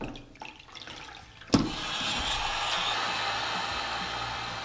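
Wagner heat gun switched on with a click about one and a half seconds in, then blowing steadily as it heats a PVC pipe to soften it for bending. Before that come a few light knocks.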